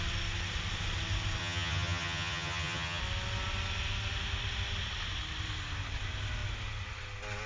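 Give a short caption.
Rotax two-stroke kart engine at full race revs, heard from on board the kart.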